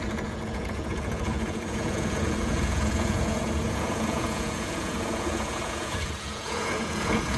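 Power drill running a 5/16-inch twist bit through a car bumper panel, boring out a clip hole. The drill starts abruptly and runs steadily, the cutting turning brighter about six and a half seconds in.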